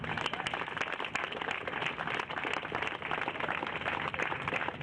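Crowd applauding: many hands clapping, starting at once and keeping up steadily.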